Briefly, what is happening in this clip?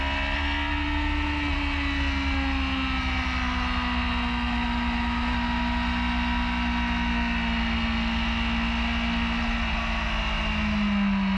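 Honda sport bike's engine running hard through a lap, heard from the rider's position over steady wind rush.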